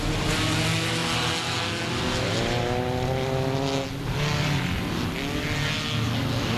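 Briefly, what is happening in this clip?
A pack of front-wheel-drive Ecostock race cars running hard together, several engines revving at once and climbing in pitch as they accelerate.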